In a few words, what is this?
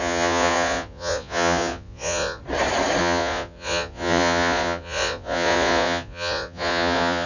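blowing breath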